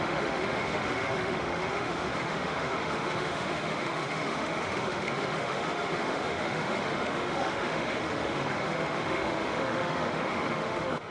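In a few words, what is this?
engine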